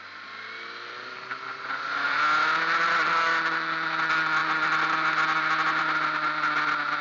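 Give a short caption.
Honda Fireblade inline-four sport bike engine heard onboard on a race track, revs climbing hard with quick upshifts that briefly drop the pitch.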